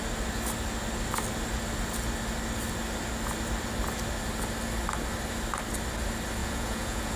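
Knife chopping herbs on a plastic cutting board: scattered single taps, the two loudest just past the middle, over a steady low hum.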